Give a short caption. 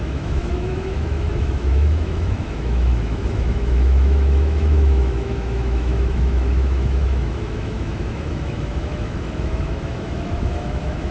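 Cabin of a MAN Lion's City 18 E battery-electric articulated bus under way: the electric drive's whine rises in pitch as the bus picks up speed, over a heavy low rumble of the ride.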